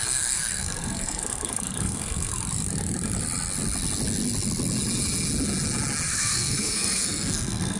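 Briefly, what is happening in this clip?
Loud steady rumble of a boat's engine and wind on a phone microphone out on open water.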